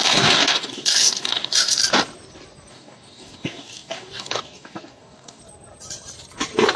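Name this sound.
gravel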